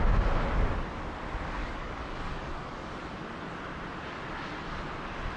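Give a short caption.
Boeing 787 jet airliner climbing out after takeoff at full thrust.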